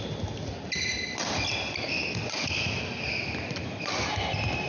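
Badminton rally: several sharp racket hits on the shuttlecock, spaced about a second apart, with short high-pitched squeaks of court shoes on the mat in between.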